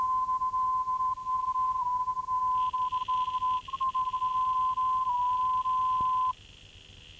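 Steady line-up test tone played with colour bars at the head of a videotape, its pitch wobbling slightly a few times. It cuts off suddenly about six seconds in, leaving low tape hiss.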